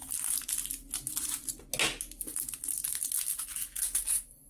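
Small plastic bag crinkling and rustling as it is cut open with scissors and handled to get a clasp out, with one sharp click about two seconds in. The rustling stops shortly before the end.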